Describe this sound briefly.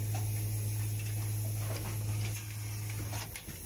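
Automated motor-housing assembly machine running.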